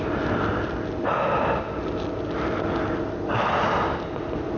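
A man breathing out hard in short bursts, twice about two seconds apart, with the effort of each rep of single-leg hip raises on a Swiss ball.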